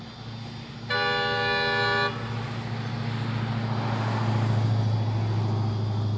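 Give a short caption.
Pacific National NR class diesel-electric locomotives (GE Cv40-9i, 16-cylinder GE diesel) running light engine, their low diesel rumble growing steadily louder as they approach.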